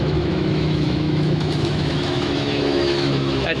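An engine running with a steady drone, its pitch shifting slightly a couple of times.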